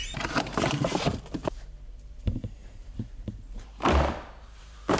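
Refrigerator door opened, with clatters and knocks as food is taken out. About four seconds in, a heavy thump as a plastic bag of chicken is set down on a wooden worktop.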